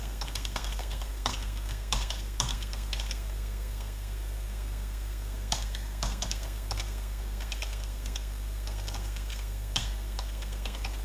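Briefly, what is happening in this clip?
Computer keyboard typing: irregular runs of keystroke clicks with short pauses between them, over a low steady hum.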